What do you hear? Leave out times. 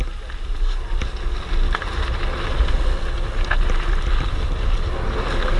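Wind buffeting a GoPro's microphone on a mountain bike rolling down a dirt and gravel trail, with tyre noise on the gravel.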